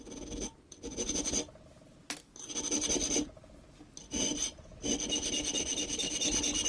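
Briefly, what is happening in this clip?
Hand file worked back and forth across a small metal part clamped in a bench vise.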